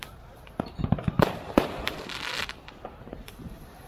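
Fireworks going off: a few scattered bangs, then a rapid run of bangs and cracks from about a second in to nearly three seconds, with a brief crackle near the middle of it.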